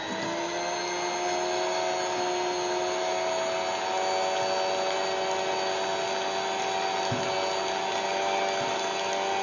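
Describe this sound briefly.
Philips electric hand mixer whisking eggs in a glass bowl.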